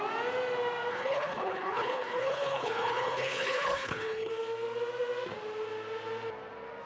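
Formula One car engine at high revs, accelerating hard. The pitch climbs and then drops sharply at each of several quick upshifts, about one every second and a half.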